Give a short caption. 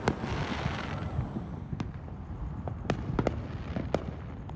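Fireworks going off: a string of sharp pops and bangs at irregular intervals.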